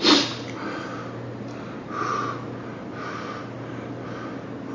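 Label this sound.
breathing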